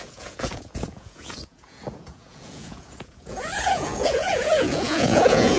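Tent door zipper being pulled closed along the nylon door: a long zip that starts about three and a half seconds in and lasts nearly three seconds, its pitch wavering as the pull speeds up and slows. Before it, the door fabric rustles and there are a few small clicks of handling.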